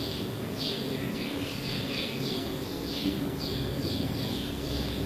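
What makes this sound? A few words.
bird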